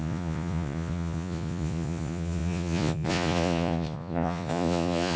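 Two sudden loud blasts about a second and a half apart, each dying away over about a second, over a steady low drone.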